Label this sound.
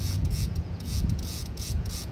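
fishing reel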